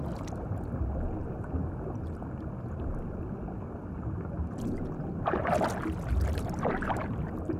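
Muffled underwater river sound: a steady low rush of flowing water, with a couple of louder gurgles a little past halfway.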